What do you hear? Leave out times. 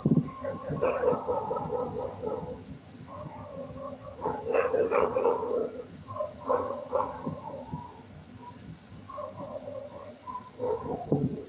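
Many dogs barking together in overlapping bursts, with a steady high chirring of insects underneath.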